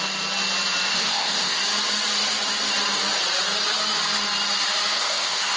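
Electric motors and propellers of a four-rotor camera drone buzzing steadily as it lifts off the ground and hovers low.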